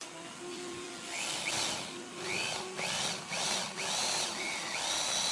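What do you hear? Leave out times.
Woodworking power tools in turn.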